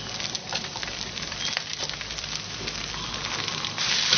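Fried rice sizzling in a hot wok as a metal spatula stirs and scrapes it, with many short scraping clicks. Near the end the sizzle grows louder as cabbage shoots go into the wok.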